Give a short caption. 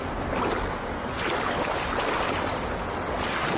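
Ocean surf washing up a sandy beach.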